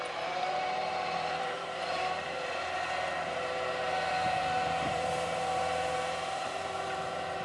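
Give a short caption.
Caterpillar compact track loader running while it works topsoil.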